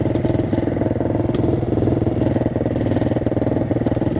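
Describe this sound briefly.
Four-stroke 450 cc single-cylinder dirt bikes idling steadily.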